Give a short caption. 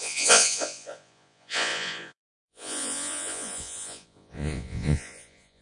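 People blowing their noses hard, a series of long, loud, noisy blows that start and stop abruptly with short gaps between them.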